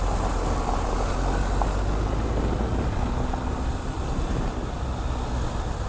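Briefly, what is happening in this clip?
BMW R 1250 GS Adventure's boxer-twin engine running under way, its note rising and falling with the throttle, over wind and tyre noise on a dirt road.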